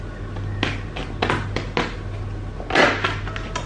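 A deck of tarot cards being shuffled by hand: a string of short, sharp card snaps and taps, the loudest about three seconds in.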